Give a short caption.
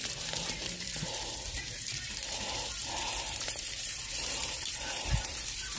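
Water boiling in a pot around a glass measuring cup of melting candle wax: a faint, steady hiss, with a few light clicks of a utensil against the glass.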